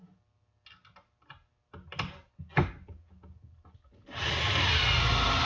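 A few light wooden knocks as the frame pieces are handled, then a cordless drill runs for under two seconds, driving a screw into the wooden frame, and stops with a sharp crack as the screw seats.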